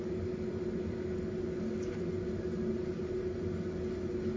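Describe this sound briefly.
Kitchen knife cutting a block of luncheon meat into cubes on a wooden chopping board.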